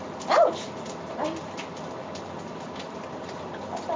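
Oil crackling and popping in a frying pan, with a short cry that falls in pitch about half a second in, the loudest sound, and a second, fainter one near the end.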